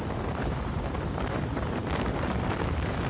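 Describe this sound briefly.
Wind rushing over the microphone on a moving motorcycle, steady and loud with irregular gusts, with the motorcycle's engine running underneath at road speed.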